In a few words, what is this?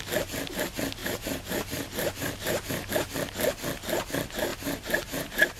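bow drill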